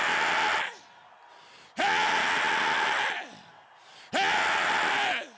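A man shouting three long, drawn-out yells into a handheld microphone, each held for about a second on one pitch, roughly two seconds apart.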